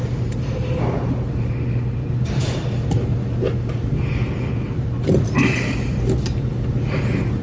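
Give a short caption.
Small metallic clicks and clinks from a hand roller tube bender and a steel brake hard line being handled and bent.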